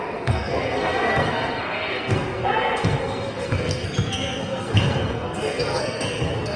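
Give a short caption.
Gym sound of a youth basketball game: a basketball bouncing on the hardwood court amid the chatter and calls of players and spectators, all echoing in the large hall.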